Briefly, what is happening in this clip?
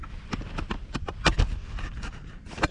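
Handling noise from the camera being picked up and moved around on a fiberglass boat: a string of sharp knocks, clicks and bumps.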